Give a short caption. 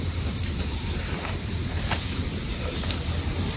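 Steady, high-pitched chorus of insects, with scattered short faint chirps over it.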